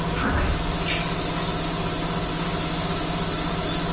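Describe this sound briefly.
A 701-series electric train heard from inside the driver's cab as it pulls out of a station and runs along the line: a steady electrical hum over the running noise of the train.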